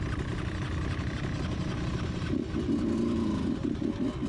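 Off-road engines idling close by: a dirt bike and a Yamaha Raptor 700 quad. In the second half a wavering, pitched sound rides over them.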